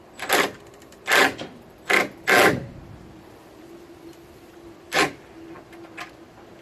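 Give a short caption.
A cordless drill-driver run in five short bursts, driving in screws.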